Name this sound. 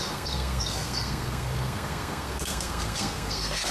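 scissors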